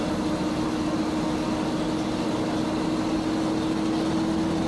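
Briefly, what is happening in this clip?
Remote-control model Caterpillar excavator working, with a steady engine-like drone under a motor whine.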